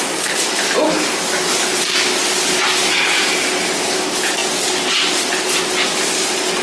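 Rustling and crinkling of a small white artificial Christmas tree's branches as they are bent and fluffed out by hand, with a few louder rustles in the middle.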